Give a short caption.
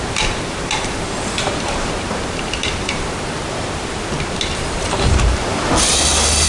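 Lego Technic Power Functions electric motors whirring through plastic gears.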